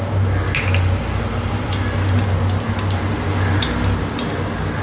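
Ghee heating and starting to melt in a stainless steel pan on the stove, giving scattered faint ticks and crackles over a steady low hum.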